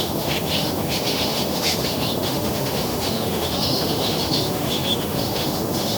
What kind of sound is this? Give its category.
Soundscapes > Nature